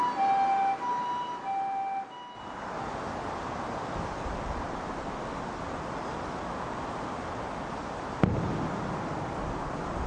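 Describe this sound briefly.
Two-tone hi-lo emergency siren of the Japanese ambulance kind, alternating between two pitches.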